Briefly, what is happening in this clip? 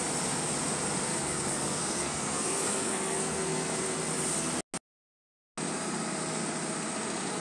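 Heavy diesel engines of an Atlas Copco asphalt paver and the tipper truck feeding it asphalt, running steadily as a loud, dense drone.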